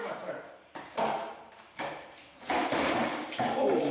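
Skateboard knocking on a concrete garage floor: about four sharp clacks of the deck and wheels striking the concrete, each trailing off briefly in the bare garage.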